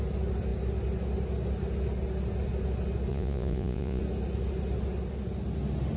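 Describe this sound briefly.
North American T-6 Texan's nine-cylinder Pratt & Whitney R-1340 radial engine and propeller droning steadily, heard from inside the cockpit.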